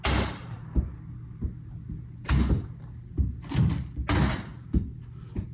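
Small rubber balls thrown at a toy basketball hoop, striking it and the door behind it with three loud knocks about two seconds apart, with softer knocks between as the balls drop and bounce on the carpeted floor.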